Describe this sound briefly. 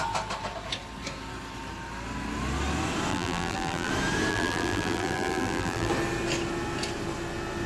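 SDLG RS8200 single-drum road roller's diesel engine running.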